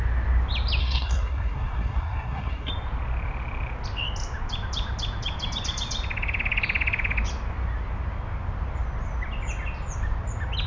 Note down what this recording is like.
Mauerweg, former Berlin Wall area, now it's a nice park alongside ponds and a little canal. songs of nightingales, however not sure if it's not other birds imitating their songs. (Sony PCM D50, Primo EM172)